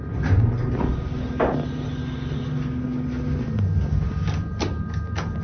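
Dover hydraulic elevator arriving at a floor: a steady low hum of the running hydraulic system winds down about three and a half seconds in, and the car doors slide open. A few sharp clicks come near the end.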